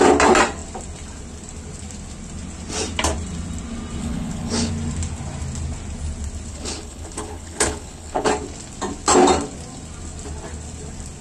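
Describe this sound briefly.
Mutton and potato masala sizzling faintly in a metal kadai, with a spatula knocking and scraping against the pan several times.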